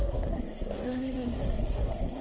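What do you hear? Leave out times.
BMW M240i's turbocharged straight-six, heavily tuned, driven hard: the engine note rises and falls again and again as it accelerates and lifts off, with swells of rushing noise.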